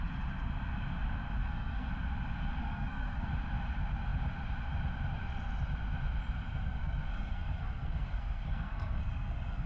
Moorlinse, Berlin Buch - near the pond, ambience
11:19 Moorlinse, Berlin Buch
Deutschland, December 2020